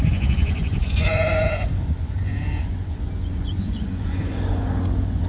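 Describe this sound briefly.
Sheep bleating: a few short calls.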